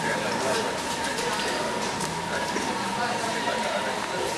Nikiforou Theotoki, Corfu, Greece - Vrachlioti Square - Πλατεία Βραχλιώτη (Μπίνια)
Tourists and local people are passing by or chatting.